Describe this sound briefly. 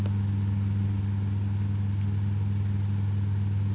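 A steady low hum.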